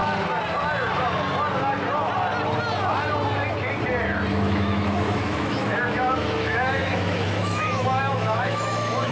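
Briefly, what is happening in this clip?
Several race cars' engines running and revving around an oval track, with spectators talking close by throughout.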